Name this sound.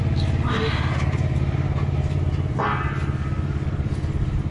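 engine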